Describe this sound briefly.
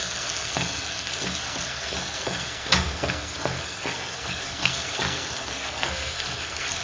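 Minced meat and onions sizzling in an enamel pot.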